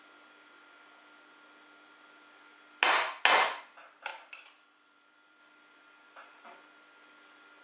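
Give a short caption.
Kitchen knife knocking against a bowl while cherries are cut open.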